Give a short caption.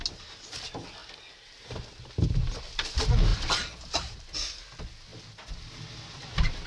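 Irregular thuds and scuffling of people wrestling, with sharp knocks in between.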